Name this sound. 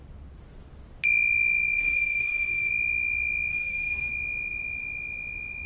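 tingsha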